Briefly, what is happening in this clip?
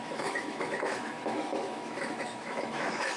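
Tailoring scissors snipping through blouse fabric.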